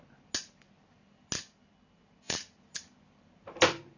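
Lucite plastic bangles knocked together five times, about once a second, each a short, sharp clink. This is the light clink of a non-Bakelite plastic, unlike the dull clunk that real Bakelite gives.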